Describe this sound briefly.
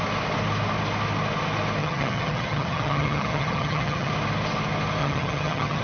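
The Kenworth T300's Cummins C8.3 inline-six turbo diesel runs steadily at idle while driving the PTO hydraulic hoist that tips the dump bed.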